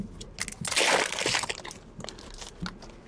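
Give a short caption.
Foil trading-card pack wrappers crinkling as hands handle and open them.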